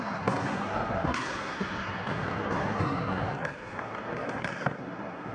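Ball hockey in a gymnasium: sticks knocking against the ball and the hardwood floor, several sharp knocks standing out over a steady din of players running and moving about the hall.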